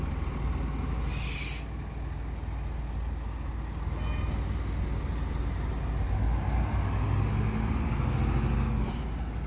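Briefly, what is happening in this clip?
Diesel fire trucks idling with a steady low drone.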